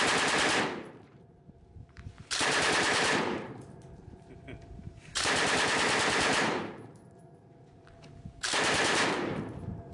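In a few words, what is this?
machine gun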